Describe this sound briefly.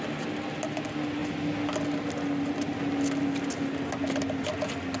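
Outdoor urban ambience: a steady hum of traffic with scattered sharp taps.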